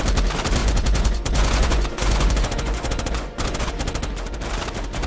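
Heavy gunfire from many weapons: rapid shots in close succession over a low rumble, with a few brief breaks between bursts.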